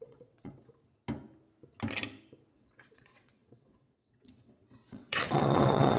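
Crabs and a ceramic bowl being handled at a sink: a few separate knocks and clatters, then a louder rush lasting about a second near the end.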